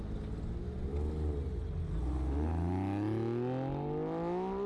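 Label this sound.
car engine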